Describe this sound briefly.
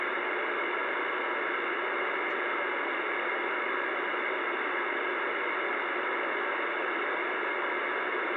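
Steady static hiss from a Uniden Bearcat CB radio's speaker, with the channel open and no one talking.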